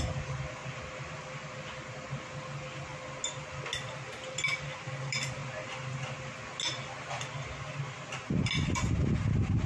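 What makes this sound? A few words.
cutlery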